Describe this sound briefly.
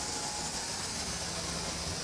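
Sealine SC29 motor cruiser under way, heard from the helm: the steady drone of its Volvo Penta engine under a continuous rush of wind and water, holding a constant level throughout.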